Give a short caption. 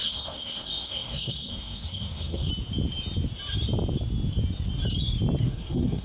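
Wind chimes tinkling continuously, many short high ringing notes overlapping, over a low rumble.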